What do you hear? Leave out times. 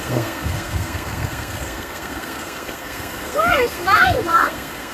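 A shallow forest stream flowing under a footbridge.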